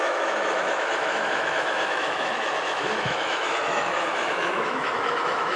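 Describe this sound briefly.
Radio-controlled model construction machines running with a steady mechanical whirring and whine.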